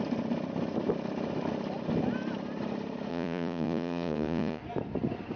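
Motorboat engines running under the chatter of a crowd of voices; the sound thins out about five seconds in.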